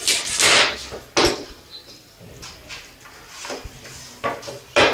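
A wooden ruler and a tape measure being picked up and laid down on cloth over a wooden tabletop, making a few short knocks and scrapes. The loudest comes about half a second in, with others after about a second and near the end.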